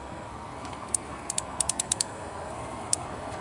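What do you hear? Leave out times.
Metal hand tools clicking and clinking as a ratchet with an extension and a 5/8-inch deep spark plug socket is fitted down into the spark plug wells.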